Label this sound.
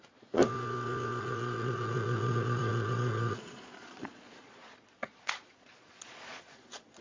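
electric motor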